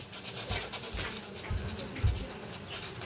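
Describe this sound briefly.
Black felt-tip marker scratching quickly back and forth on paper as a small patch is filled in, faint.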